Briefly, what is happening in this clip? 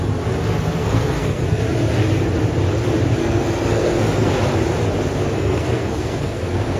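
Crate late model race cars' 604 crate V8 engines running hard on a dirt track: a steady, dense drone that swells and eases a little as the cars go around.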